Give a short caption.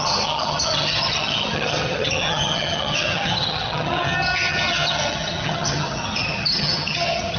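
Basketball game play in a large gym hall: a basketball bouncing on the wooden court in many short sharp thuds, with players' voices calling out, all echoing in the hall.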